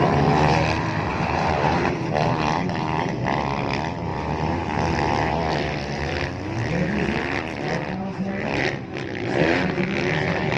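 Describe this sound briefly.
Several motocross dirt bikes racing round the track, their engines revving and dropping back as they climb and jump. The overlapping pitches keep rising and falling.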